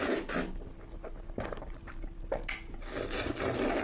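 Saucy glass noodles being slurped into the mouth: a hissing slurp at the start and a longer one near the end, with a few sharp wet clicks of the mouth in between.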